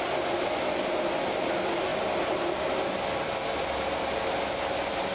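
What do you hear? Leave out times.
Plastic strand pelletizer running, its rollers and cutter making a loud, steady whir with no let-up.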